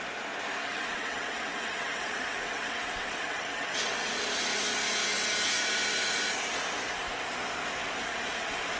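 Biscuit joiner mounted horizontally on a Shopsmith Mark V, switched on and running steadily. From about three and a half to six and a half seconds in, its blade cuts a biscuit slot into the face of a wooden board, adding a higher hiss of cutting.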